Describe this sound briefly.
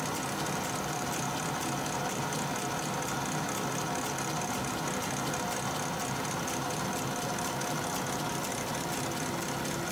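Metal lathe running steadily under power feed, its motor and drive whirring evenly while a knurling tool presses a diamond knurl into a spinning plastic cylinder.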